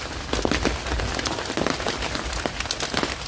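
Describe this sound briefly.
Fog water dripping from the trees: scattered, irregular drips and taps on the tarp and the dry leaf litter.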